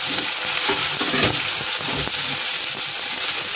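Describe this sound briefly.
Chopped onions sizzling in hot oil in a non-stick kadai, a steady frying hiss, with the spatula scraping and stirring through them every so often.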